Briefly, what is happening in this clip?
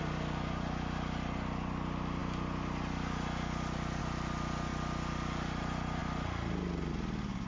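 Champion dual-fuel portable generator's engine running steadily.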